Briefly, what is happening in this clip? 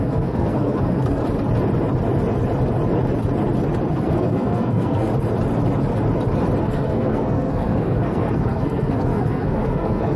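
Engine of the vehicle towing a loaded manure spreader, running steadily as it drives across a field, with wind buffeting the microphone.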